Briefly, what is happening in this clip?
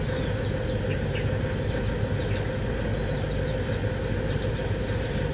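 Steady engine-like drone with a constant hum, and faint, short, high peeps of chicks scattered through it.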